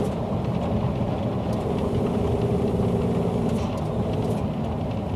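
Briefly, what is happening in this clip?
Engine hum and tyre noise of a moving road vehicle heard from inside it, steady throughout, with a higher drone that comes and goes several times.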